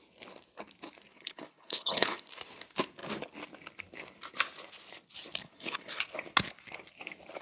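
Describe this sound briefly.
Close-miked eating of a crisp Pizza Hut Melt: irregular bites, crunching and chewing with mouth clicks.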